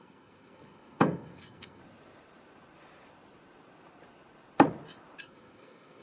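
Two throwing knives striking the wooden log-round target, two sharp hits about three and a half seconds apart, each with a short ringing tail; a lighter click follows the second hit.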